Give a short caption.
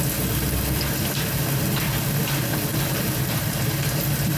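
Floured chicken pieces deep-frying in hot oil in a wok: a steady sizzle with a few faint clicks.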